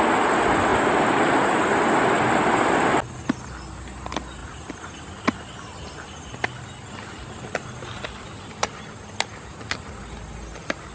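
Steady rush of a fast-flowing river, cut off suddenly about two and a half seconds in. Then, much quieter, a duck's feathers are plucked by hand, giving short sharp snaps about one a second.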